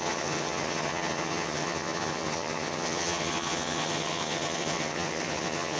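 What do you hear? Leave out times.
Passing train cars rolling by at close range: a steady rumble of wheels on rail, with faint, brief wheel squeals now and then.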